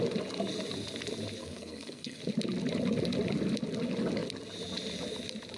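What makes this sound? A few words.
scuba bubbles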